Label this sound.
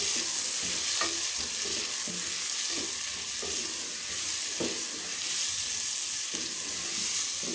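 frying onions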